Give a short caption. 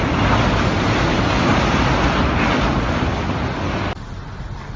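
Loud steady rush of wind on the microphone and water churning against a ferry's hull at a dock.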